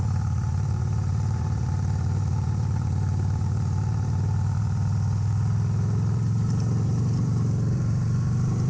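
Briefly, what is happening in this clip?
Yamaha Virago 250's small air-cooled V-twin engine running steadily while the motorcycle is ridden.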